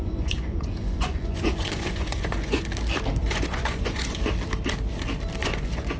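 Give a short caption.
A black packaging pouch being bitten, torn open and handled, making dense, irregular crinkling and crackling.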